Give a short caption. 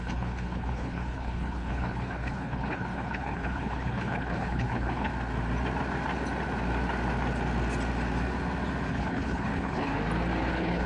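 Komatsu crawler bulldozer's diesel engine running steadily as the machine works fill.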